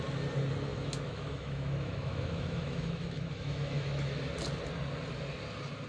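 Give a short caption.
Steady low background rumble.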